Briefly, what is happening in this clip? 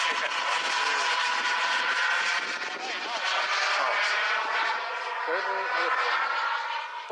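Radio-controlled model MiG-29 jet flying overhead.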